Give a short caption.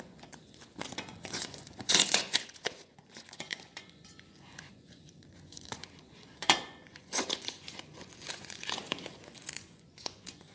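Brown parcel wrapping being torn and crumpled open by hand.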